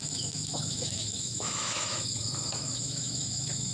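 Steady high-pitched chorus of crickets, over a low steady hum, with a few small clicks and a short rush of noise about one and a half seconds in.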